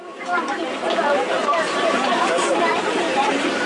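Several people talking at once in indistinct chatter, with no single clear voice, starting just after the clip begins.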